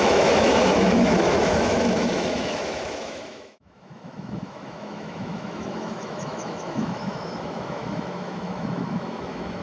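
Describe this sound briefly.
Two coupled EN57AL electric multiple units passing close along the platform.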